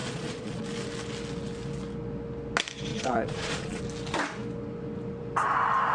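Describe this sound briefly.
Coins clinking.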